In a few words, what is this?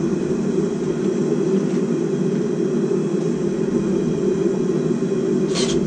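anvil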